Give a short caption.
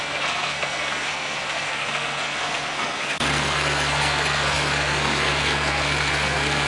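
MES RDS 170 impact crusher in a stone-crushing plant, running with a steady, loud mechanical din over a deep motor hum.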